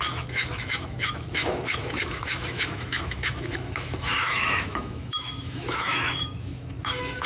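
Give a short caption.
Steel spoon stirring a thick paste of rice flour and melted ghee in a small metal pan: rapid ticks and clinks of the spoon against the pan, broken by a few longer scraping strokes.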